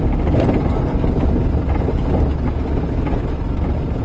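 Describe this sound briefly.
Land Rover engine running while driving, heard from inside the cab, with steady low drone and rumble.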